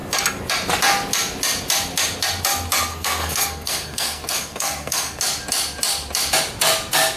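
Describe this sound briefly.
Steel hammer striking a bolt over and over to drive it out of a quad's frame.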